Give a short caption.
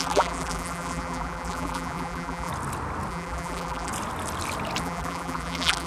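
River water lapping against the bank, with scattered small splashes and slaps, over a steady low rumble of traffic crossing a bridge.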